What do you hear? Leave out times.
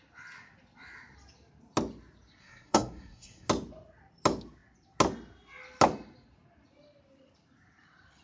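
A dumbbell slammed repeatedly onto a plastic USB pen drive on a stone countertop.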